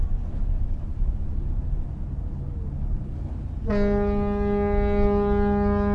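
A ship's horn sounds one long, steady blast of about three seconds, starting about three and a half seconds in, over a continuous low rumble.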